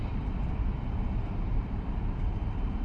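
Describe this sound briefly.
Steady low rumble with an even wash of noise from a large container ship passing close by. A faint thin high whine comes and goes.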